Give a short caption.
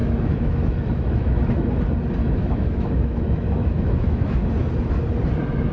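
A CN freight train of covered hopper cars passing close by, its wheels rumbling steadily on the rails with clickety-clack.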